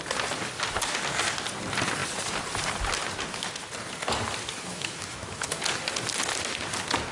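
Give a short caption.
Sheets of paper being shuffled and rustled close to a desk microphone, with frequent irregular crackles and small taps against the desk.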